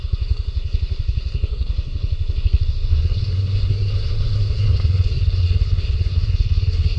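Vehicle engine running steadily at low revs, with a fast low pulsing and a faint steady high whine over it.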